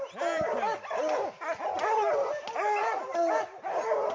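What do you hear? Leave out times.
A pack of bear hounds baying treed, many voices overlapping without a break: the sign that the bear is up the tree.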